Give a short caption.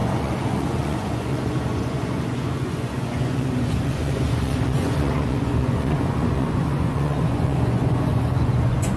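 Ford F-250 pickup's engine idling steadily.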